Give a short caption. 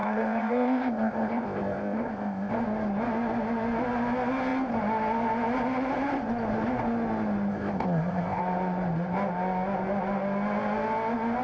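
Rally car engine run hard, heard from inside the cockpit, its pitch climbing and falling as the driver works the throttle and shifts gears.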